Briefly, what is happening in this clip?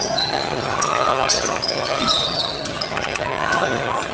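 Basketball bouncing on a hardwood gym floor as it is dribbled, with voices from the crowd and players going on throughout in the echoing gymnasium.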